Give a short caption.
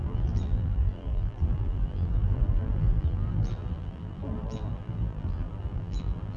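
Canada goose at the nest giving a few short, soft honks.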